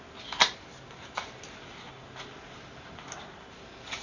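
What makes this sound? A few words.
cardboard box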